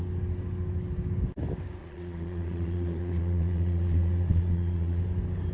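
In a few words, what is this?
engine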